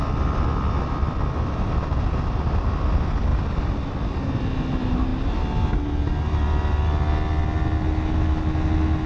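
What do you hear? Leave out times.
A 300-class sport motorcycle's engine running at steady cruising revs while riding, with low wind rumble on the microphone.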